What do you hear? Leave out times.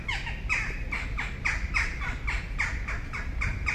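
Small birds chirping in the treetops.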